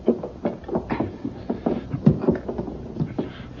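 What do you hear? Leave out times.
A scuffle over a saddle: a quick, irregular string of knocks, thuds and rustles as it is grabbed and handled.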